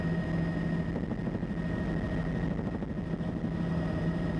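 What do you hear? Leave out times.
Helicopter in flight.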